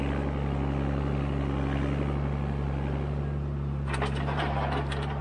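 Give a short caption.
John Deere 1410D forwarder's 6.8-litre diesel engine running steadily while the hydraulic crane works, the engine note swelling under load a few times. Occasional sharp knocks as wood is handled.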